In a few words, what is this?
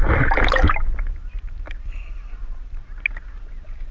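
scuba regulator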